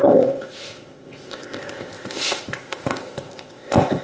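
Small plastic clicks and taps as hands unplug wire-harness connectors and handle the motherboard and plastic chassis of an opened Shark IQ robot vacuum, with one louder thump about a quarter second in.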